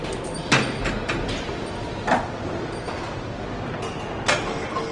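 Car assembly-line ambience: a steady machinery background with three sharp metallic clanks, about a second, two seconds and four and a half seconds in. A steady hum starts near the end.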